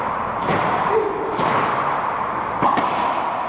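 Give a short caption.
Racquetball rally.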